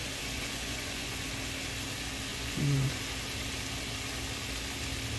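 Diced beef and garlic sizzling steadily in hot oil in a frying pan, with a brief voice sound about two and a half seconds in.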